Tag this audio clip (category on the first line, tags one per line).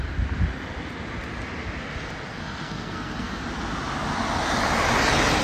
Sound effects > Vehicles
car
road